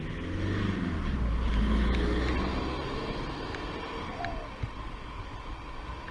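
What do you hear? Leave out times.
A car passes the bicycle on a country lane.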